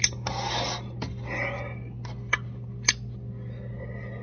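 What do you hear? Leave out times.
Close-up mouth sounds of a person eating cup ramen: chewing, lip smacks and sips of broth from the cup.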